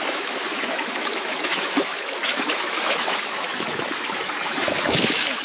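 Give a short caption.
Shallow forest stream running over rocks, with footsteps splashing and sloshing through the water and many small knocks and rustles of brush.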